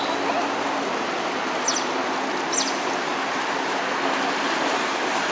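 Steady rushing of flowing water, with two short high-pitched chirps about one and a half and two and a half seconds in.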